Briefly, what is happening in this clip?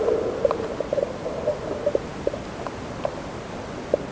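Underwater sound picked up by a camera in shallow sea water: a steady muffled hiss with scattered small clicks and pops.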